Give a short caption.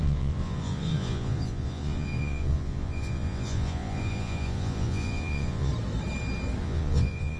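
Heavy diesel mining machine engine running steadily.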